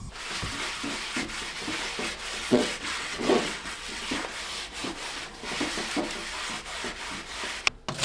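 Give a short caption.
Water pouring and splashing into a plastic dish basin in a stainless steel sink, with scattered clinks and knocks of dishes being washed.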